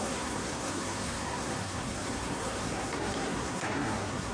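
Sliced onions sizzling in oil in a nonstick frying pan, being stirred with a spatula; the spatula knocks against the pan twice near the end, the second knock the louder.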